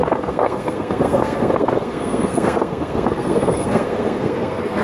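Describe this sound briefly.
Armored military vehicle's engine running as it drives, heard from on top of the hull: a steady drone with a constant hum.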